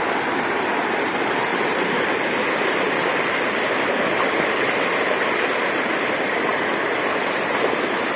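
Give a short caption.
Steady rush of flowing water, an even hiss at constant level.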